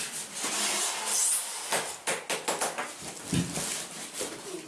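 Plastic packaging bag crinkling and rustling as it is pulled over polystyrene foam monitor packaging, with a dull thump of the foam block about three and a half seconds in.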